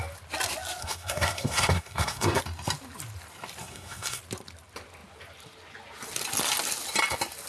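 Metal shovel scraping and scooping charcoal embers out of a tandoor, with irregular clinks and knocks of the blade against the coals and the oven wall. Near the end a shovelful of coals is tipped out with a rattling pour and a sharp knock.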